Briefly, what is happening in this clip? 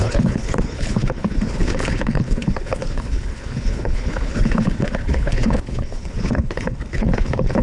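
Cross-country mountain bike descending a rough dirt and gravel trail at speed: constant wind rush on the action camera's microphone, with the tyres crunching over stones and the bike clattering over bumps throughout.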